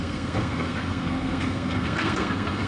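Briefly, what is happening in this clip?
Hyundai 220 excavator's diesel engine running steadily under hydraulic digging load.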